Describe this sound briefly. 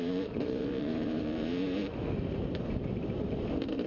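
Dirt bike engine running as it is ridden along a dirt trail, its pitch rising and falling over and over with the throttle.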